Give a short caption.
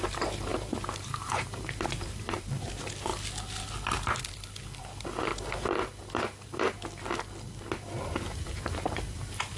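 Creamy Bashkir edible clay bitten and chewed close to the microphone: sharp crunches and crackles at an uneven pace.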